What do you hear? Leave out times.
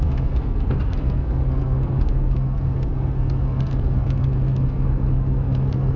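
Car cabin noise while driving on the highway: a steady low drone of engine and tyres on the road, with many scattered faint ticks over it.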